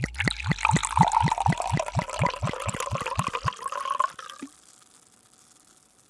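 Wine glugging from a bottle into a glass, about five glugs a second, with a slowly rising tone as the glass fills; the pour stops about four seconds in.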